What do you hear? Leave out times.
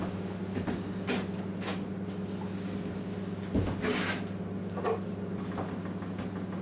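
Steady low electrical hum.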